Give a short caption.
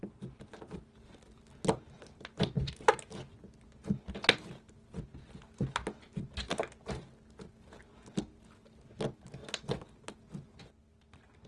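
Very thick, dense slime, made largely of hair conditioner, being stretched, squeezed and pressed by hand: sticky squishing and tearing as it rips apart, with many irregular sharp clicks and small pops.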